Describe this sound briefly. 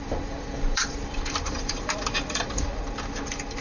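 Plastic projector parts being handled and pried loose as the cooling fan and its duct are taken out, making scattered small clicks and rattles.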